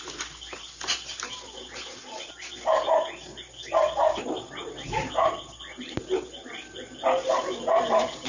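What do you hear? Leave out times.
Repeated short animal calls in small groups of two or three, with a few sharp clicks.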